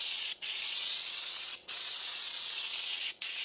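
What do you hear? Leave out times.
Air-powered spray gun spraying bedliner coating from a screw-on can: a loud steady hiss broken by many brief pauses.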